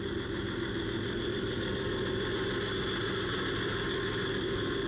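Diesel engine of a parked semi-truck idling steadily, an even drone.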